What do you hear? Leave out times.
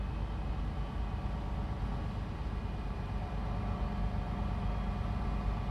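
MAN NL313 city bus's diesel engine running steadily on the move: a constant low rumble with a few steady whining tones above it.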